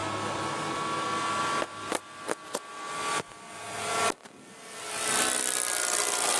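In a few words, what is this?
model aircraft, explosions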